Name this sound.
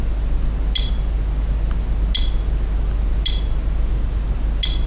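touchscreen tap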